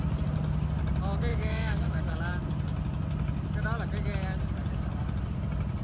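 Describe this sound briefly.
A small river boat's engine running steadily.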